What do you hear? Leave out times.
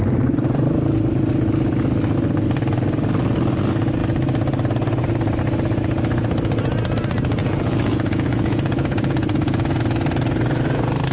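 Sport quad engine running while being ridden, its pitch rising and falling with the throttle.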